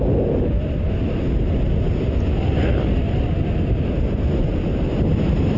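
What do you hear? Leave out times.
Steady wind rushing over a camera microphone from the airflow of a paraglider in flight.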